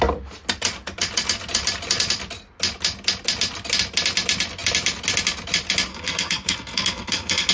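Facit TP1 manual portable typewriter being typed on fast: a rapid, uneven run of key and typebar strikes. There is a thump just at the start and a brief pause about two and a half seconds in.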